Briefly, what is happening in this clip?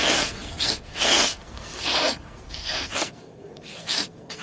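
A person sniffing through the nose in a series of short, separate sniffs, some in quick pairs, with pauses between.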